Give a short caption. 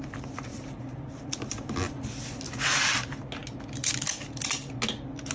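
Paper and stationery being handled while annotating a book: rustling, a few short swishes and tearing sounds, and many scattered light clicks and taps.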